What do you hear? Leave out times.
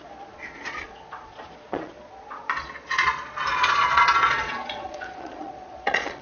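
Munyu, a traditional salt water drained through burnt bean-stalk ash, poured from a bowl into a metal cooking pot.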